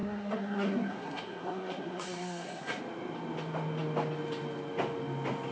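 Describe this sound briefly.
Fukuoka City Subway 1000N-series train running, heard aboard the car: the traction motor and inverter tone steps down in pitch as the train slows.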